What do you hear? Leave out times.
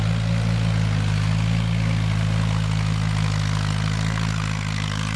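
Ferguson TE-A tractor's four-cylinder petrol engine running steadily under load while pulling a plough.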